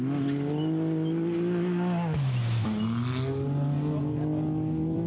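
Race UTV engine under hard throttle: its pitch climbs and holds high, drops sharply for a moment a little over two seconds in as the throttle lifts or a gear changes, then climbs and holds again.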